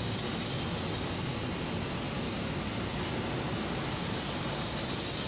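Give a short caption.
An automatic spray-painting line for cabinet doors running: a steady mechanical rumble with a constant airy hiss, unchanging throughout.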